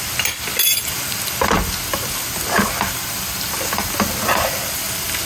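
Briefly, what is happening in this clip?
Beef cubes frying in a nonstick pan with a steady sizzle, while a slotted spatula stirs and scrapes through them, making frequent short scrapes and taps against the pan. Flour is being stirred into the hot fat and browned with the meat to thicken the gravy.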